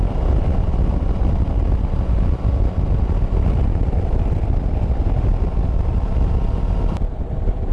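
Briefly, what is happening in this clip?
Yamaha Tracer 9 GT's three-cylinder engine running on the road under heavy wind rush on the microphone.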